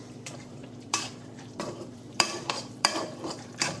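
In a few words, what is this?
stirring pan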